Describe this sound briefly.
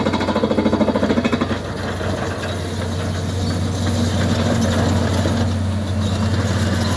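Micropile drilling rig's pneumatic hammer boring into dolomite rock: a rapid, continuous hammering over the steady hum of the rig's engine.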